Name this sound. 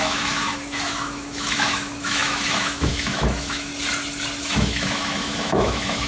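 faucet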